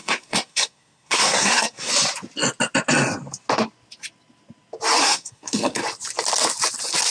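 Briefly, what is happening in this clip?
Hands handling hard plastic card holders and a cardboard card box: an irregular run of rustles, scrapes and sharp clacks.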